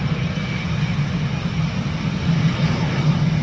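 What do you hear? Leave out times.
RAAF F/A-18 Hornet's twin jet engines running as the fighter rolls along the runway.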